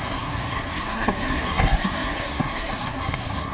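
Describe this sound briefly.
Honda XR650R dirt bike's big single-cylinder four-stroke engine running as it rides over slickrock, with wind on the microphone.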